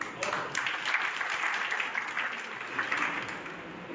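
An audience applauding: many hands clapping together, easing off near the end.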